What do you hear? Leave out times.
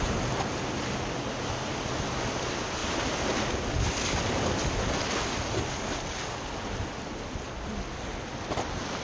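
Gallatin River whitewater rushing around a raft as a steady, dense noise of moving water.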